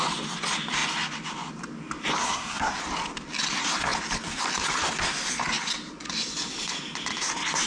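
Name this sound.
book pages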